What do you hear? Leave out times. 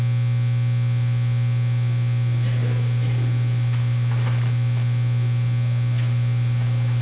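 Steady low electrical mains hum.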